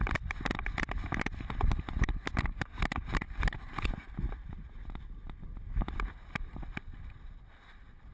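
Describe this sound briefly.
Harness-mounted GoPro jostled by a running, playing dog: dense, irregular knocks and rattles over a rush of wind on the microphone.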